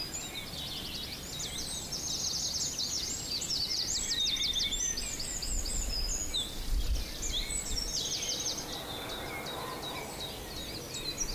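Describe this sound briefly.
A chorus of songbirds singing, full of rapid high trills and chirps overlapping one another, with a low rumble coming and going underneath.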